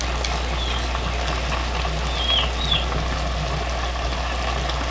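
Tuna, tomato and corn mixture sizzling softly in a clay cazuela over the fire, with a few short high bird chirps about half a second, two and a half and three seconds in.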